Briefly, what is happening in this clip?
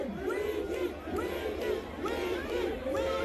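A large concert crowd shouting and cheering, many voices overlapping at once.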